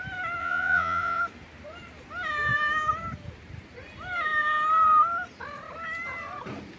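Cat meowing: four long, drawn-out meows about two seconds apart, the third the loudest and the last shorter and broken.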